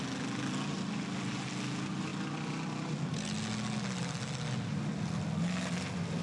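Engines of several demolition derby cars running and revving together, their pitches rising and falling as the cars manoeuvre. A rougher, noisier stretch comes about halfway through.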